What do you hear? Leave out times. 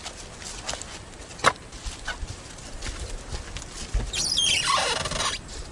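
Wooden dugout door pulled open.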